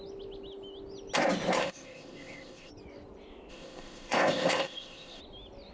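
A car's starter cranking in three short bursts, about two and three seconds apart, without the engine catching: failed starts of the kind a weak battery gives. Birds chirp in the background.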